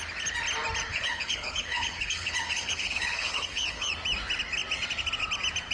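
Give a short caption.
Eurasian oystercatchers piping: a long run of fast, shrill repeated notes, the piping display call. A few short, lower calls sound underneath.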